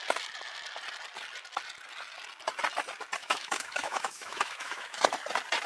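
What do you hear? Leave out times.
Folding bicycle rattling and clicking as it is ridden over the road, over a steady hiss of tyres and wind.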